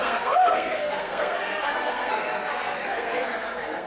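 Several voices of a class chattering at once, overlapping and indistinct, with one voice briefly louder about half a second in.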